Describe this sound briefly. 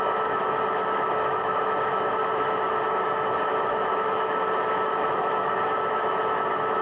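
Machine tool running steadily with a whine made of several steady tones.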